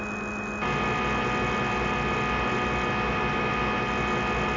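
Simulated CNC lathe machining sound from the simulation software: a steady hum with several held tones, growing louder and fuller about a second in as the drilling cycle runs.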